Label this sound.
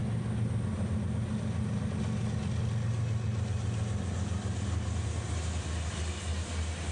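freight train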